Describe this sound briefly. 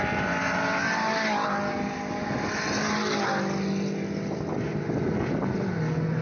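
Several small race cars' engines running hard on a dirt track, overlapping one another. Their pitch repeatedly climbs as they accelerate through the gears and drops as they lift off or shift.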